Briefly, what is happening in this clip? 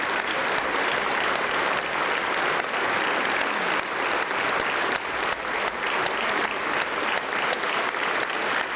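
A large hall audience applauding steadily without a break, with a few voices calling out above the clapping now and then.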